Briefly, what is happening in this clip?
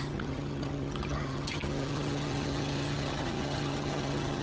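Vehicle engine idling: a steady, even low hum, with a couple of faint clicks over it.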